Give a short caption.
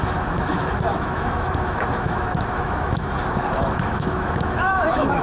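Footballs being kicked back and forth in a close passing drill: irregular, sharp thuds of boots striking the ball.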